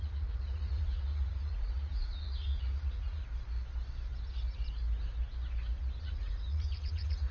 Morasko, Deszczowa Rd. - pre summer ambience